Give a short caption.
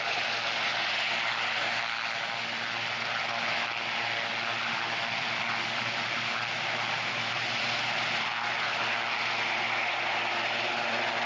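Sikorsky S-76 helicopter with twin turbines and rotor running, getting louder as it lifts off the ground.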